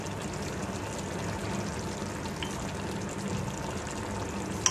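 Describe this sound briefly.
Chicken in masala gravy frying in a non-stick pan, a steady low sizzle.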